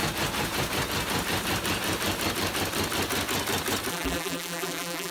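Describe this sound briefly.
Sulzer P7300 projectile weaving machine running at speed.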